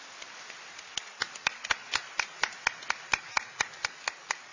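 Audience applauding, with a steady beat of sharp, loud claps close to the microphone, about four a second, starting about a second in.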